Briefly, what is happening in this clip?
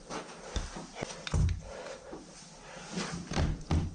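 A heavy wooden door being handled and worked open: a series of knocks and dull thuds.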